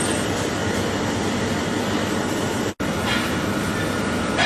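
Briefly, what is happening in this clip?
TIG welding arc hissing steadily on steel pipe. It runs through several short clips joined by abrupt cuts, and the tone of the hiss shifts between clips.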